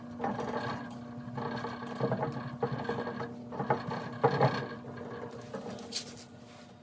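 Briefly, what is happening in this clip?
A cloth rag dabbing and rubbing along a wire lampshade frame, stippling and blotting on a patina finish: soft, irregular rubs and dabs over a steady low hum.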